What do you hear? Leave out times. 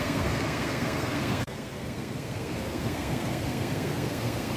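Fast-flowing river rushing over rocks.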